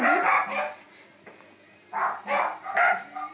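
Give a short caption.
Shelties barking and yapping.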